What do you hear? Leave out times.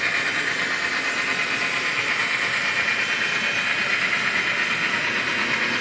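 N scale model train running on track: an Atlas GP39-RN diesel locomotive pulling passenger cars, with a steady whir from its small motor, gearing and wheels on the rails.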